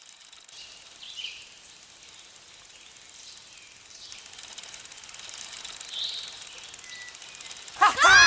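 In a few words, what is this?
scream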